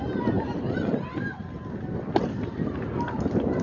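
Outdoor ballfield ambience with distant voices and wind on the microphone. About two and a half seconds in comes one sharp smack: a pitched baseball landing in the catcher's mitt.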